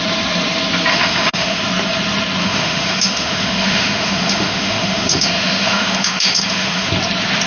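Wet squishing and a handful of sharp metallic clicks in the second half as a marinated raw fish is pushed onto the wire hooks of a metal tandoor hanging rack, over a steady hum.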